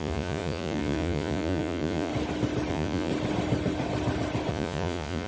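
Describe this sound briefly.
Passenger train running at speed, with wheel rumble and clickety-clack over the rail joints, while a freight train of bulk cement tank wagons passes close alongside on the next track.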